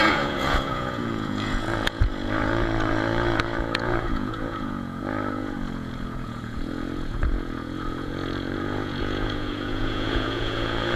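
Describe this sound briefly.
Pit bike's single-cylinder engine heard onboard while racing, its pitch climbing hard and dropping away again and again as the throttle is opened and closed.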